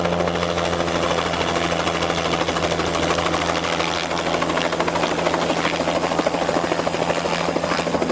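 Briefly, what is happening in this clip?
Light helicopter approaching and hovering low close by: steady rotor and engine noise with a low hum.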